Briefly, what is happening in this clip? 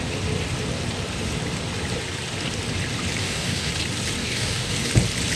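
Rows of ground-level spray fountain jets splashing onto wet paving stones: a steady hiss of falling water that grows gradually louder as the jets rise higher.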